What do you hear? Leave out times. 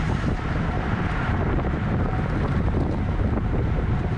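Steady wind rushing over the microphone of a road bicycle ridden at race speed.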